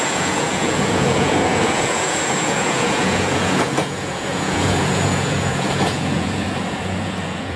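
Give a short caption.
KiHa 261 series diesel multiple unit express running close past on departure, its diesel engines throbbing under a steady high whine.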